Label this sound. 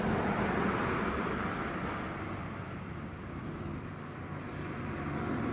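airplane engine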